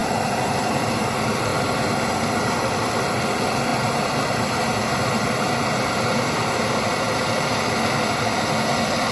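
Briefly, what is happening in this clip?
Handheld gas torch burning with a steady hiss, its flame heating a small steel part toward cherry red before it is quenched in oil.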